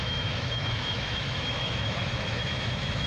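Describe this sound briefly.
Boeing 737-400's CFM56 jet engines at takeoff thrust on the takeoff roll.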